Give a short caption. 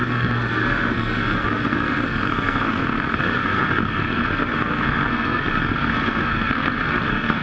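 WISSOTA dirt-track modified race car's V8 engine running hard, heard on board over a steady roar, its pitch rising and falling over and over through the laps.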